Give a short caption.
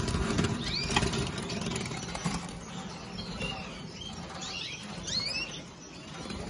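Caged canaries giving many short, high chirping calls and fluttering their wings, over a steady low hum.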